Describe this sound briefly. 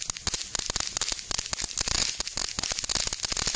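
Great Grizzly Unicorn Fountain, a ground fountain firework, hissing steadily as it sprays sparks.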